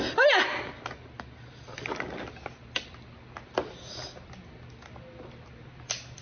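Cooked Alaskan king crab shell being cracked and pulled apart by hand: scattered sharp clicks and snaps of the spiny shell. A short loud vocal exclamation comes near the start.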